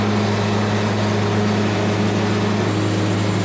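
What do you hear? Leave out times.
Wood-Mizer LT70 band sawmill running steadily under load as its new band blade cuts lengthwise through a black walnut log.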